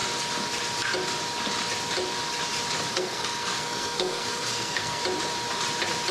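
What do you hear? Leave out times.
Intermittent lid plugging machine running.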